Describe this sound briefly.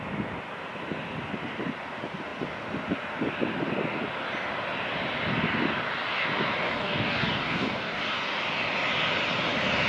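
Jet engines of a Boeing 737-700 airliner on final approach, the roar and hiss growing steadily louder as it nears.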